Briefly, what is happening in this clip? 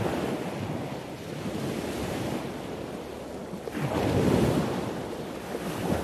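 Wet Technologies slurry blast nozzles spraying water and abrasive slurry inside an enclosed blast cabinet.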